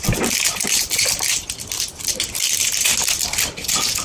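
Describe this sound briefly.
Thin wires and stripped plastic cable being handled and threaded by hand: a faint, irregular crinkling and rustling made of many small crackles that come in clusters.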